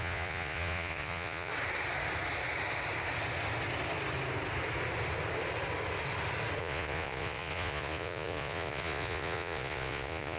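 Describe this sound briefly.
Many motorcycle engines running in a dense, continuous mix as a column of motorcycles rides past.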